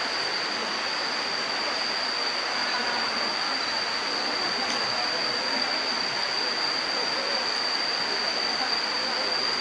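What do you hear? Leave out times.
Steady rushing of flowing water, an even hiss with a constant high-pitched tone over it.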